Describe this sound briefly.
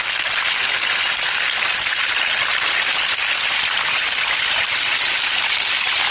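Water trickling over pebbles in a small garden stream: a steady hiss with fine patter.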